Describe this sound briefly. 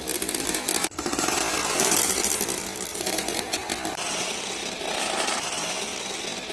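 A long train of marbles rolling nose to tail through clear plastic tubing, a continuous dense rattle of marbles clicking against each other and the tube walls. The tone shifts abruptly a couple of times as the run passes through different track sections.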